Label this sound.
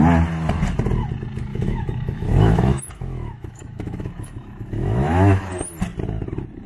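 motorcycle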